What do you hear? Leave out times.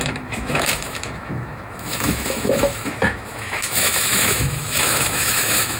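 Packaging being handled.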